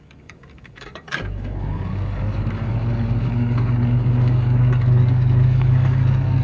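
Film projector switching on: a few clicks, then its motor starts with a low, steady hum about one and a half seconds in that grows slowly louder.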